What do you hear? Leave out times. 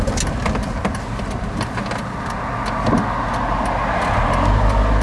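MGF roadster driving slowly with the roof down: its engine running at low revs, with tyres crunching and clicking over gravel.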